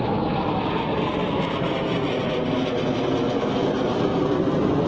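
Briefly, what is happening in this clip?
An F-22 Raptor's twin Pratt & Whitney F119 turbofan engines running as the jet flies its display overhead.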